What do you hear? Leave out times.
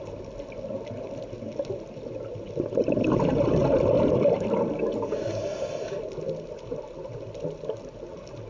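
Scuba diver breathing through a regulator underwater.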